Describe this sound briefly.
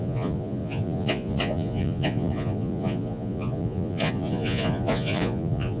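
Crispy pork belly crackling as a knife cuts through the skin, with cutlery clicking against the plate: irregular sharp crackles and clicks.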